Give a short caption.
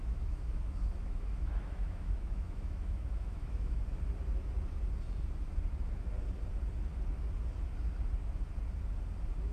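Steady low rumble of background noise, unchanging throughout, with no distinct events.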